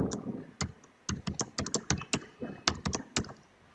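Typing on a computer keyboard: an irregular run of keystrokes that stops shortly before the end.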